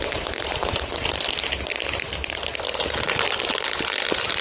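Ground fountain firework spraying sparks with a dense, rapid crackle that grows louder and hissier about three seconds in.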